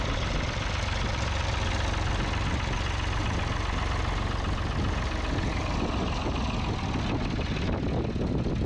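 1972 David Brown 885's 2.7-litre three-cylinder diesel engine running steadily under load as the tractor pulls a two-furrow mounted plough through the soil. The sound turns duller about seven and a half seconds in as the tractor moves past.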